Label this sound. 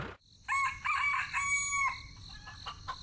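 rooster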